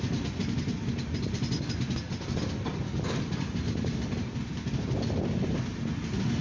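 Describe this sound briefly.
Passenger train of the 16346 Netravati Express running along the track, heard from an open coach door: a steady rumble of wheels on rail with rapid clickety-clack over the joints.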